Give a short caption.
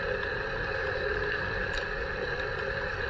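Steady riding noise from a moving bicycle.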